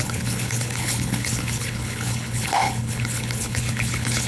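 A spoon stirring wet baby-cereal paint in a bowl: soft squishy scraping with small clicks against the bowl, and one sharper, louder knock about two and a half seconds in.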